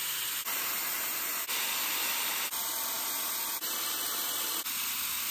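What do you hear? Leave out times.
Air ratchet running as the intake plenum bolts are backed out.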